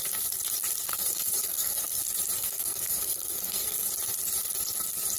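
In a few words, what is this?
frying food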